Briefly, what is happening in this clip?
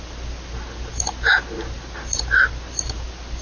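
Computer mouse clicking: a few separate clicks.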